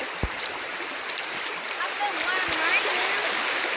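Shallow stream running over stones, a steady rush of flowing water. There is a single dull knock about half a second in.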